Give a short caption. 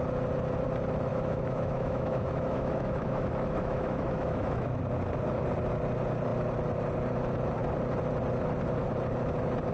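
Motorcycle engine running at a steady cruise while riding, with wind and road noise over the bike-mounted microphone.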